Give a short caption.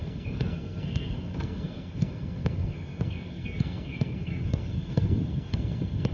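A football being juggled and dribbled on grass.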